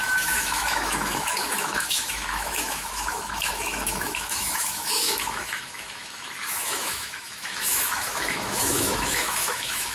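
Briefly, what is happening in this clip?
A pot of soup simmering and bubbling on a tabletop burner, with scattered short clicks of chopsticks against rice bowls as people eat.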